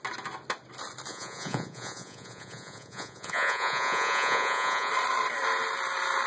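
The small built-in filter pump of a Tetra 1.5-gallon LED aquarium kit running dry in the empty tank, its impeller spinning with no water, a steady whir that starts suddenly about three seconds in and cuts off just before the end. Before it come a few knocks from handling the kit.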